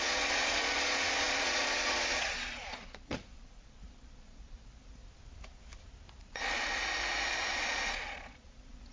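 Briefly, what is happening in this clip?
Small Milwaukee cordless buffer running with a whine that wavers in pitch as its felt pad buffs compound on a camera lens.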